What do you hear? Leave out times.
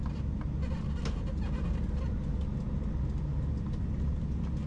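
Kenworth K200 cabover's Cummins diesel engine heard from inside the cab, running steadily as the truck pulls away at low speed.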